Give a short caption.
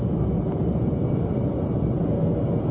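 Cabin noise of an Embraer E190 taxiing at low power: its two CF34 turbofan engines running steadily, a dense even rumble with a faint steady hum through it, not changing in loudness.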